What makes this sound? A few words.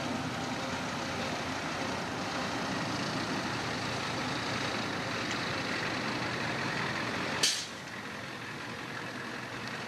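truck engine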